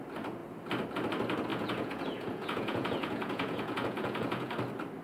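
Manual typewriter typing: one key strike about half a second in, then a fast, unbroken run of sharp keystrokes that stops near the end.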